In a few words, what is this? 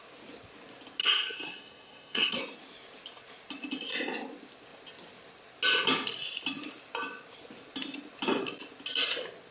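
spoon and pot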